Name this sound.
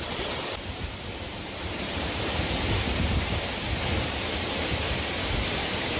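waterfall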